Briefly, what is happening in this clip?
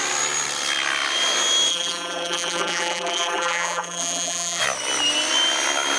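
Electric-converted Thunder Tiger Raptor 90 SE model helicopter in flight: a steady high-pitched whine from its electric drive over the rush of the rotor blades. The whine wavers slightly in pitch, and the rushing sound sweeps up and down in tone again and again as the helicopter moves about.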